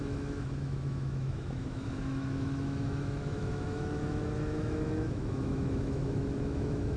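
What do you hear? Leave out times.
Yamaha XSR900's inline three-cylinder engine through a carbon Akrapovic exhaust, loud, pulling hard through the gears. Its pitch climbs repeatedly and drops sharply at each upshift.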